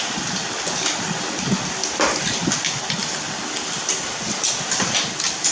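Oyster shucking by hand: a small pointed shucking knife clicking and scraping against oyster shells in irregular sharp ticks, over a steady background noise.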